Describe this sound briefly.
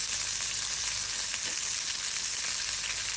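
Food sizzling in a pan, a steady frying hiss with a few light clicks.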